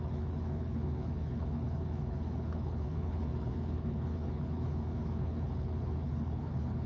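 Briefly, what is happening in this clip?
Cabin noise of a Bombardier Dash 8 Q200 in flight, heard beside the wing.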